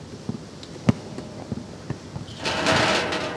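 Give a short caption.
A basketball bouncing on an outdoor asphalt court.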